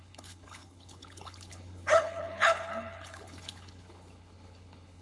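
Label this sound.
dog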